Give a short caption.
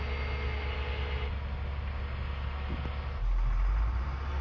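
Flatbed tow truck's engine running with a steady low hum.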